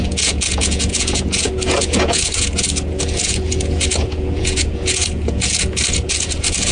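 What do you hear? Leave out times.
MoYu 7x7 speed cube turned fast by hand: a rapid, irregular run of plastic clicks and clacks as the layers snap round.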